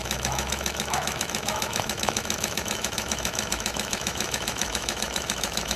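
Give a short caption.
Two Phoenix Solar 1 model Stirling hot-air engines running side by side on their spirit burners, making a fast, even mechanical ticking.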